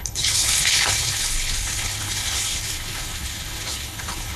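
A lump of butter dropped into hot oil in a small tadka pan, sizzling hard just after it goes in, then settling to a steadier fizz as it melts and foams. A steel spoon stirs it with a few light clinks against the pan.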